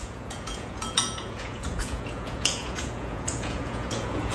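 Metal chopsticks and spoons clinking against bowls on a metal serving tray while two people eat, several short sharp clinks scattered through, over a steady low hum.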